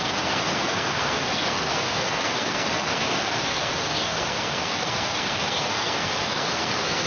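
Steady outdoor nature ambience: an even hiss like wind through leaves, with faint short high chirps a handful of times.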